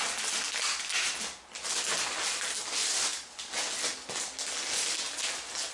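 Irregular rustling and crinkling of plastic bags, paper and cardboard as hands lift LEGO instruction manuals and a sticker sheet out of the set's box.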